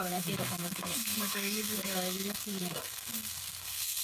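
Egg-dipped bread frying in a flat pan, sizzling, while a metal spatula scrapes under the slices to lift them. A wavering pitched tone slides down and holds over the sizzle.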